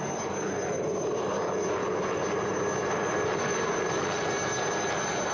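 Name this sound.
helicopter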